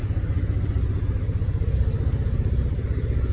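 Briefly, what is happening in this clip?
A steady low rumble.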